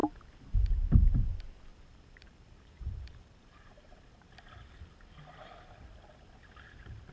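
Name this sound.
water splash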